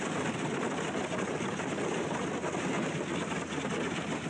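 Thin spring lake ice breaking and grinding against the hull of a small aluminum boat as it pushes through under outboard power. A steady, dense crackling and crunching over the motor's running.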